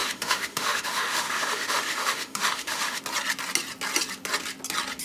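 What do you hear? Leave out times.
Wire whisk beating buttermilk into mashed potatoes in a large metal pot: rapid, continuous scraping and clicking of the wires against the pot's sides and bottom.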